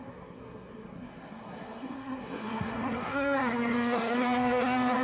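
Engine of a racing side-by-side (UTV) running on track, growing steadily louder as it approaches. Its pitch dips briefly about three and a half seconds in, then holds steady.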